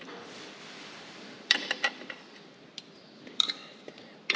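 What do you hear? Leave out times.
Metal tools and clutch parts clinking, tapping and scraping as a clutch is being fitted to a truck.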